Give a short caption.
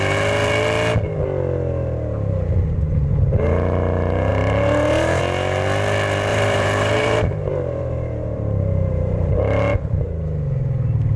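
BMW E39 M5's 4.9-litre V8 through Supersprint headers, X-pipe, high-flow race cats and Dinan mufflers, heard from inside the trunk, revving hard and lifting off over and over on an autocross course. Each pull climbs in pitch and falls away as the throttle closes, with a few quick throttle blips between the pulls.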